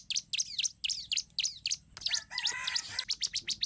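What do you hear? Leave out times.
Bar-winged prinia (ciblek) singing energetically.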